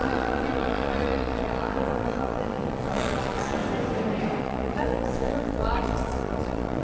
St. Gallen (CH), main station hall, sqeaking doors
half automatic entrance doors, huge swing doors made from wood, sqeaking. recorded june 16, 2008. - project: "hasenbrot - a private sound diary"
St. Gallen, Switzerland